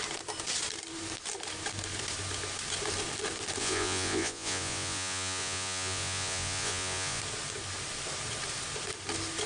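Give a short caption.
Small clicks and taps from handling an LED lamp's bare LED circuit board and plastic housing on a workbench. The clicks are irregular.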